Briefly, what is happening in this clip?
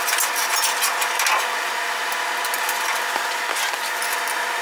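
Scattered metallic clinks, clanks and rattles of a steel parking brake cable and its fittings being handled and worked into place under a truck frame, coming in clusters, over a steady hum.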